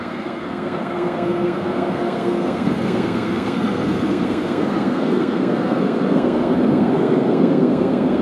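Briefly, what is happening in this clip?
A class 186 electric locomotive hauling a long train of tank wagons approaches and passes.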